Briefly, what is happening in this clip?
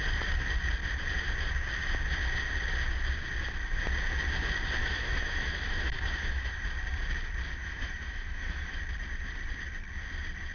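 On-board sound of a KTM 950 motorcycle's V-twin engine running at road speed, largely buried under wind rumble on the microphone.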